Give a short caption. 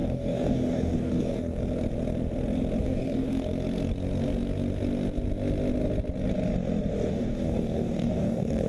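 Racing kart's single-cylinder four-stroke Briggs & Stratton LO206 engine running hard on track, its steady note rising and falling a little through corners and straights.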